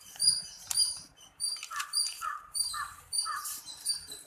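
A small animal chirping: short high-pitched chirps repeated about twice a second, joined by four lower calls in the middle. Faint rustling of paper being folded lies underneath.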